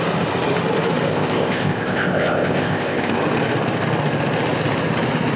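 Radio-controlled scale model trucks running: a steady small-motor whir mixed with an idling engine-like sound.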